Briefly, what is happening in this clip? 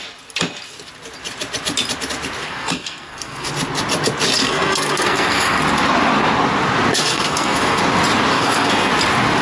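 Brick hammer striking brickwork and mortar: repeated sharp, irregular knocks as bricks are chipped and knocked out of a wall. A continuous rough noise runs beneath the blows for much of the time.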